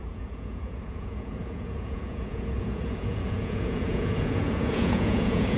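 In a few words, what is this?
train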